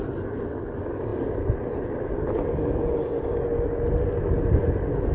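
Onewheel GT self-balancing electric board rolling on concrete while carving: steady tire and hub-motor noise with a faint, steady whine from the hub motor.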